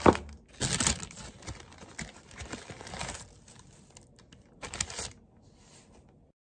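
Baking paper rustling and crinkling in several bursts as a braided dough is lifted and shifted on it, fading out near the end.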